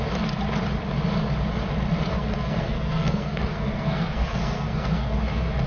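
Wind rushing over the microphone of an action camera mounted on a moving road bike: a steady low rumble, with a fainter hiss of tyres on asphalt.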